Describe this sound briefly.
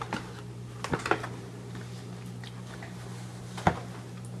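A few light taps and knocks of small hands on a clear plastic tub.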